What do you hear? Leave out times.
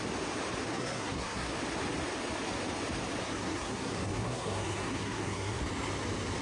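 Swollen, muddy canal water fed by the Sutlej river rushing and churning white through the arches of a masonry bridge: a loud, steady sound of fast water. Wind buffets the microphone with occasional low thumps.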